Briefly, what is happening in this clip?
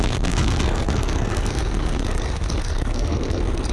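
Angara heavy-lift rocket's engines at liftoff: a loud, continuous low rumble with hiss.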